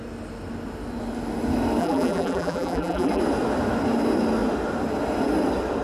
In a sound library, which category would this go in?
Sound effects > Vehicles